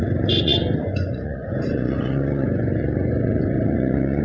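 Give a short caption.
Motorcycle ride through town traffic: the bike's engine running with road and wind noise, and other motorbikes and vehicles around.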